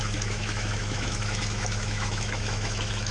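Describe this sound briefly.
Water from a pool filter's return pipe pouring steadily into the pool pond and splashing on the surface, over a steady low hum.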